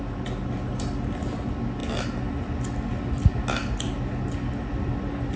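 Eating sounds: chewing and squishy mouth noises, with a metal fork and plastic spoon clicking and scraping in a glass bowl of noodle soup. One sharp thump comes a little before the middle, over a steady low hum.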